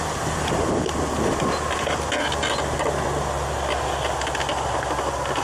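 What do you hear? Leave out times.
Scattered clicks and knocks from a caught catfish being handled and unhooked on a metal boat deck.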